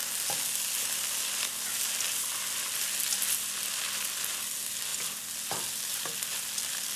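Shrimp pad thai noodles sizzling steadily in a hot wok as they are tossed and stirred with chopsticks and a wooden spatula, with a few light knocks of the utensils against the pan.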